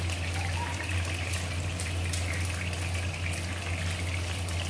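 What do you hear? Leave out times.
Chicken wings sizzling in shallow frying oil in a wok: a steady crackling hiss, with now and then a light click of wooden chopsticks against the pan. A steady low hum runs underneath and is the loudest part of the sound.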